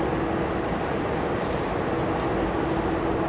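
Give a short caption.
Large passenger ferry's engines droning steadily across the water, with a steady hum running through it.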